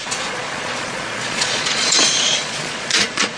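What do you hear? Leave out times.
A few short knocks and clicks over a low steady hiss.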